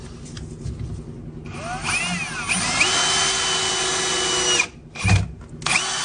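Cordless drill run without load in two short bursts. About one and a half seconds in, the motor whine wavers upward as the trigger is squeezed, then holds a steady pitch for about two seconds and stops. It starts again near the end and runs steadily.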